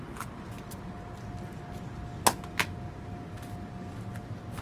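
Two sharp plastic clicks about half a second apart, with a few fainter ones around them, from small toy water pistols being handled. A steady low hum runs underneath.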